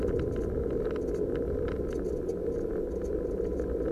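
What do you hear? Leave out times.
Suzuki Jimny JB23's road and engine noise heard from inside the cabin while driving at a steady speed: a constant low rumble with light rattles and ticks from loose items and trim scattered throughout.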